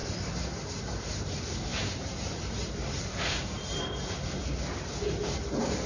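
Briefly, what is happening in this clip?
Blackboard duster wiping chalk off a chalkboard: repeated faint, irregular rubbing strokes.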